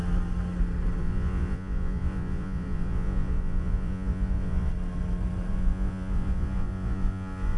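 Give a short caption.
Kawasaki Ninja RR 150's two-stroke single-cylinder engine running through an Eighty Racing aftermarket exhaust, mostly at steady revs.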